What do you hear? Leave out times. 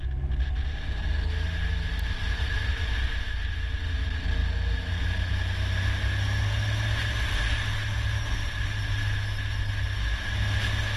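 Polaris Slingshot roadster driving along a winding road: its engine note rises and falls several times with the throttle, over a heavy low rumble.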